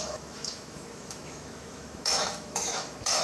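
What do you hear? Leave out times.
Steel spoon stirring seeds and dals in hot oil in a metal kadai, scraping and knocking against the pan.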